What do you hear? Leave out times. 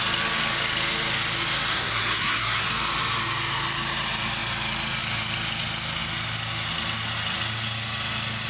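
Scag zero-turn mower engine running steadily while mowing, with a constant low hum.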